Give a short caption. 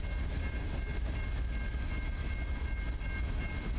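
Cars of a mixed freight train rolling past at speed: a steady heavy rumble of wheels on rail with rapid clicking, and a steady high-pitched ring over it.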